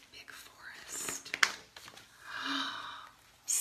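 A woman's faint whispering and breath, soft and broken up, in a quiet small room.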